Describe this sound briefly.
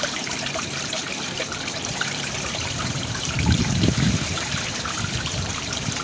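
Small rock cascade of a garden koi pond, water trickling steadily down the stones into the pond. A few brief low rumbles come through.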